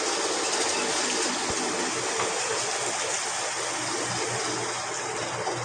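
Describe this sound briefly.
Steady rushing background noise with a faint low hum underneath.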